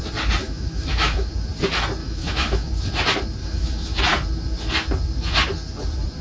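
Kitchen knife slicing raw New York strip steak into small pieces on a plastic cutting board: faint, uneven knife strokes, a little more than one a second.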